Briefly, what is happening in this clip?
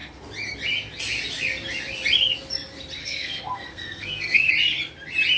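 A chorus of many small birds chirping and twittering without a break, dense short calls overlapping one another.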